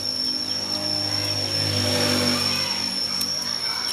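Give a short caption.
Background ambience: a steady high-pitched insect-like trill over a low rumble.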